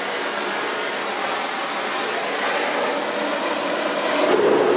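Gas forge burner hissing with a steady rush of gas. About four and a half seconds in, a deeper, louder flame sound joins as the burner is lit with a propane hand torch.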